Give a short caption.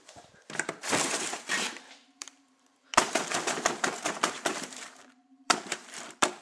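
A freezer drawer is pulled open and frozen food packaging is handled, giving a series of rustles and clatters with a few sharp clicks.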